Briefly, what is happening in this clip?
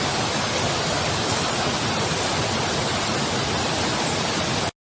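Waterfall running loud and steady, an even rush of falling water with no change in it.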